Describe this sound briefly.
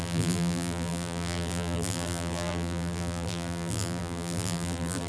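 A steady low hum, with a handful of light clicks scattered through it.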